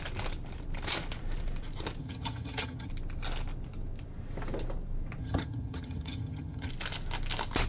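Plastic packaging crinkling and rustling as it is handled, in a run of short crackles, with one sharp click a little before the end.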